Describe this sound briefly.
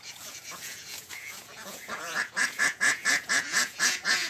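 Domestic ducks quacking.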